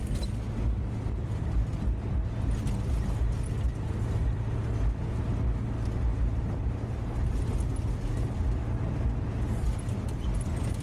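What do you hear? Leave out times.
Car driving at highway speed, heard from inside the cabin: a steady low engine drone under continuous road noise from the tyres.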